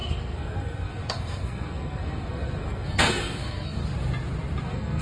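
Street background with a steady low rumble of traffic, and one short, sharp burst of noise about two and a half seconds in.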